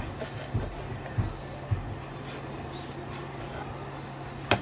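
Table knife chopping green stalks on a white nonstick frying pan: about four dull knocks of the blade on the pan in the first two seconds, then a sharper click near the end, over a low steady hum.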